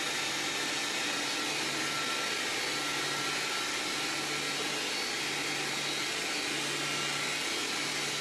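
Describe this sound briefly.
Booster pump station's electric motor-driven pumps running.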